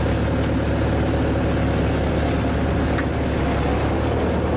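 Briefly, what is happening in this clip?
Crawler excavator's diesel engine running steadily at working speed.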